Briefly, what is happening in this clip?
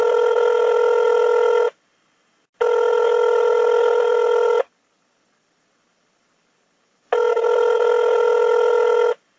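Telephone ringing tone as heard by the caller.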